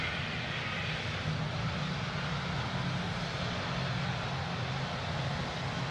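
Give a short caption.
Gas jetting and burning from a gas grill's tank after its pressure regulator failed in the heat: a loud rushing hiss that begins abruptly and runs on steadily.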